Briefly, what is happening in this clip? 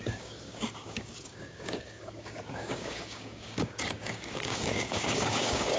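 Handling noise from a bent-wire cactus grabber and a gloved hand working among foam packing in a cardboard box.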